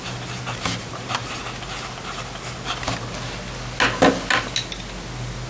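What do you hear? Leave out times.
Pen writing on paper: faint scratching strokes as two words are lettered.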